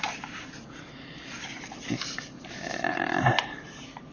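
Paper pages of a book being leafed through and rubbed by hand: an uneven rustling with small flicks and clicks of paper.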